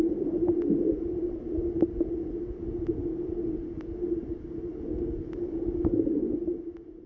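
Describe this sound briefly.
Muffled underwater sound picked up by a submerged camera in cenote water.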